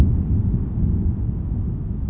Distant Thunder 1
Deep, rolling thunder. Not very loud. Makes for good storm background noise or as part of a large explosion's reverberation.
A bit low quality and is intended to be played at a low volume. Sounds awesome played at about 8 times the speed.
Recorded with a H4n Pro (built-in mics) 16/10/2019
Edited with Audacity (v2.3.2) 21/10/2021
boom, distant, field-recording, lightning, rain, rumble, storm, thunder, thunderstorm, weather